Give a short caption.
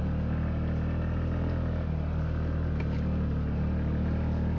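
Honda Ruckus scooter's 49cc single-cylinder four-stroke engine running at a steady speed while riding a rough dirt track.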